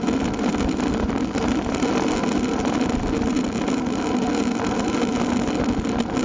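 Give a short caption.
Steady, loud drone of travel along a road: a constant hum with no breaks or changes.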